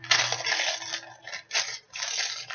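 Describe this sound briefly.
Plastic wrapping and sticker packs being handled: irregular crinkling and rustling in short bursts.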